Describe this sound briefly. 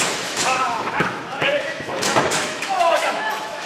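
Indistinct voices of players in a large echoing hall, over running footfalls and repeated thuds and knocks.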